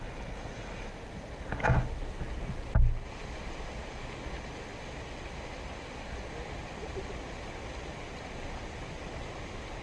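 Shallow rocky creek running, a steady rush of water, broken by two sharp thumps about a second apart, around one and a half and two and a half seconds in.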